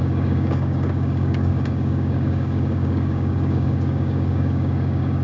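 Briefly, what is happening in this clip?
Steady low drone of the fishing boat's engine running without change, with a few light clicks and knocks over it.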